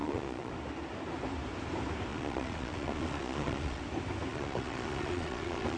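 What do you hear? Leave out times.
Rehman Baba Express passenger train running at speed, heard from aboard: a steady rumble of wheels on the rails with the clatter of the coaches, swelling slightly a couple of times.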